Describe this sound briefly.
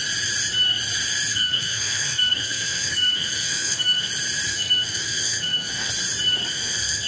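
Chorus of forest insects.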